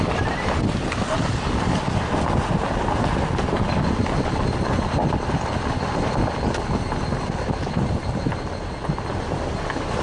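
Continuous rumbling, crunching noise with many small irregular knocks as the camera travels along, easing off somewhat near the end.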